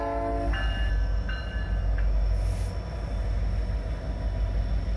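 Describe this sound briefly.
Norfolk Southern freight train passing.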